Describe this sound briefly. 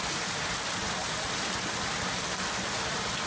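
Steady rain falling on a flooded yard, an even hiss of drops on standing water, grass and a wooden deck.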